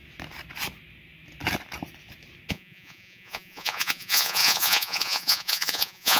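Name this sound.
booster pack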